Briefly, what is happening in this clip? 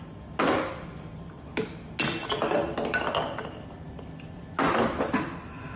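Irregular clacks, knocks and clinks of metal and plastic parts being handled and fitted on the stainless-steel turntable of a Tosei SS21 semi-automatic shumai machine, some in quick clusters and a few much sharper.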